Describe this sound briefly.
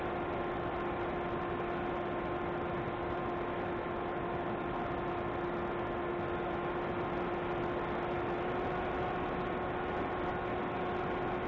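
Electric motor and propeller of a radio-controlled model plane, heard through its onboard camera: a loud, steady whine over a constant hiss.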